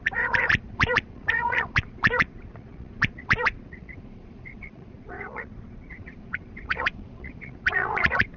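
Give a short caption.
Quail calling.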